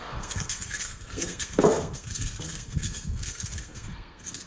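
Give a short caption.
Plastic 3x3 speed cube being turned by hand, a rattly clicking in runs of quick turns.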